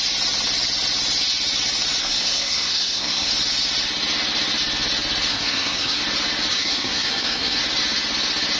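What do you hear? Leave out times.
Single-cylinder stationary diesel engine running steadily, belt-driving a large circular saw blade that spins free without cutting wood, giving a constant drone with a high whine over it.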